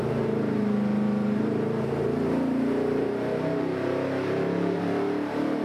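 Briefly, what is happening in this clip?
Ford 351 Windsor (5.8 L) small-block V8 running on an engine dynamometer.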